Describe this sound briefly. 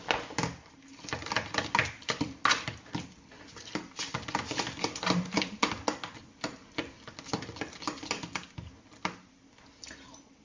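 A metal spoon stirring guacamole in a plastic tub.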